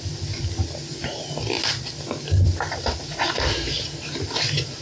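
Small cardboard box being opened by hand: quiet scrapes and clicks as the taped end flap is worked open and the inner tray slid out, with three louder knocks in the middle.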